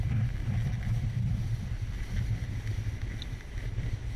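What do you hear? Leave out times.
Steady low rumble of a run down a wet-snow slope at about 20 km/h: sliding noise over the snow mixed with wind on the camera's microphone.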